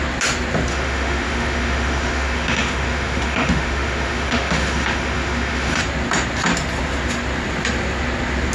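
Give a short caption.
Scattered light clicks and knocks as a snowmobile's rubber drive belt is worked off the clutch sheaves and handled, over a steady low hum.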